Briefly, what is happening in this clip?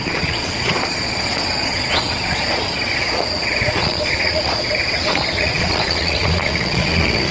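A steady, high-pitched drone of insects in tropical forest.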